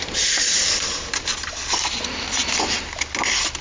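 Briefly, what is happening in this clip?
A page of a large picture book being turned by hand.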